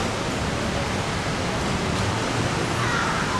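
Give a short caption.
Steady wash of dense city road traffic, cars and motorcycles running at low speed, blending into a constant low hum without breaks.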